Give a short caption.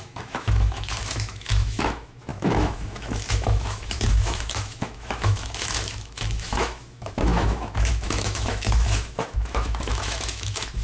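Foil-wrapped trading card packs crinkling as they are unboxed and stacked on a table, with occasional dull thuds of boxes being handled.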